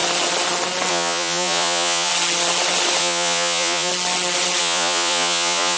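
Quadcopter drone's motors and propellers buzzing steadily in flight: an even, pitched hum over a rushing hiss, heard close up.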